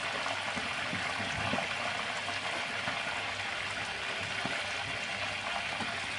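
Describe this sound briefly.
Seasoned chicken wings deep-frying in hot oil in a stainless-steel pot with a wire basket. The oil sizzles and bubbles steadily.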